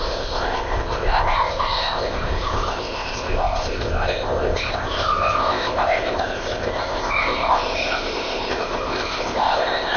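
Several voices shouting and calling out over one another, with a low rumble underneath during the first half.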